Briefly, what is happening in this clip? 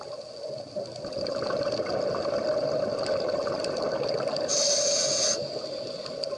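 Scuba diver breathing through a regulator underwater.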